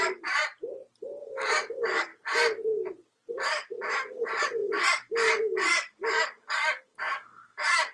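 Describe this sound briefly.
Jackdaw distress calls.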